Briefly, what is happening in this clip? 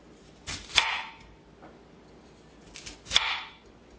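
Chef's knife slicing firm raw peeled sweet potatoes on a cutting board.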